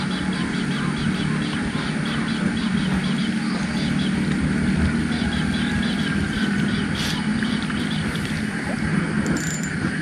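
Fishing reel being cranked to retrieve a lure, its gears ticking rhythmically about four times a second.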